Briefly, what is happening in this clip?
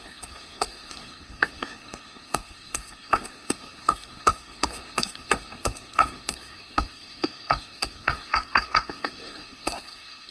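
Repeated chopping.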